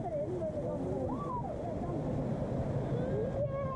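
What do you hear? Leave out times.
A steady rushing noise like running water.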